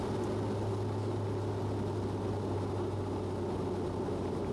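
Bombardier Dash 8 Q400's Pratt & Whitney PW150A turboprop engines and propellers droning steadily, heard from inside the cabin beside the engine, as the aircraft rolls down the runway after touchdown. A steady low hum sits under a higher, steady tone and a constant rush.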